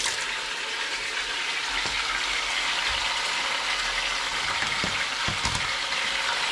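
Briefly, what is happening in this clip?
Beef chunks frying in an aluminium pressure-cooker pot, a steady sizzling hiss.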